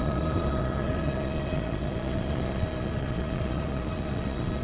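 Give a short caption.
Helicopter in steady level flight heard from inside the cabin: a constant low rumble of rotor and engine with steady whining tones above it.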